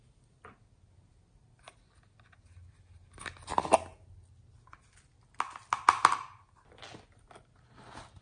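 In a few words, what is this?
slime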